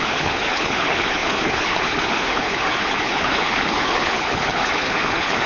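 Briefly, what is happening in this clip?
Steady rushing of whitewater in a river rapid.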